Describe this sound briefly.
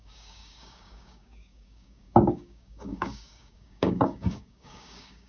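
Metal mortar-round parts being handled and set down on a wooden tabletop: faint rubbing.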